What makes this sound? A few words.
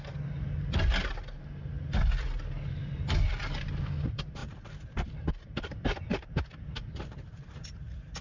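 shovel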